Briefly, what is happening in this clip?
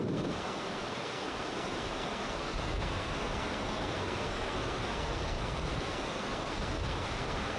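Steady rumble of breaking surf and wind.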